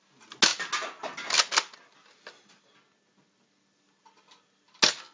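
Plastic clacks of a Nerf blaster being handled and primed, several in quick succession about half a second in, then a single sharp snap of the blaster firing a foam dart near the end.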